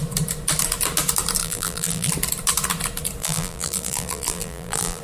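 Typing on a computer keyboard: a quick, uneven run of key clicks that stops about four and a half seconds in.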